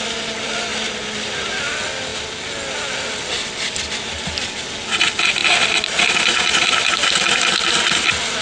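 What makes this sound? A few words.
skunk scratching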